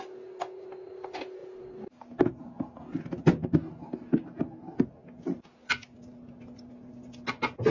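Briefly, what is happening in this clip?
A toilet flushing.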